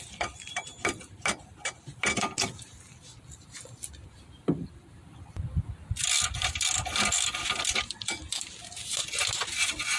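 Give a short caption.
Scattered metallic clicks and scrapes of pliers working the cotter pin and castle nut on a car's outer tie rod end.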